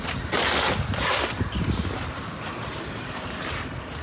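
Movement noise from a person shifting position: a few short scuffing or rustling sounds in the first second and a half, over a low wind rumble on the microphone.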